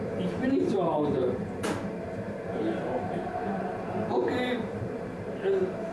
Frohnhausen, Essen, Deutschland - zum postreiter
zum postreiter, wiesbadener str. 53, 45145 essen
Essen, Germany, May 2010